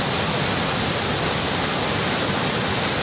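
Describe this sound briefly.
Stream water rushing and splashing down a rocky cascade in a steady, loud rush.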